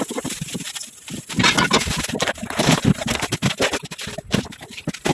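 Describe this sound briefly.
Metal bed-frame parts being unpacked by hand.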